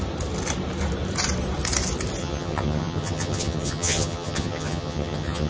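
Small cardboard gift box being handled and opened by hand: faint, scattered rustles and light clicks of fingers working at the box and its lid.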